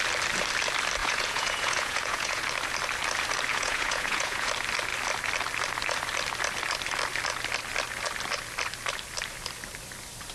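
Audience applauding: a dense clapping that thins out and fades near the end.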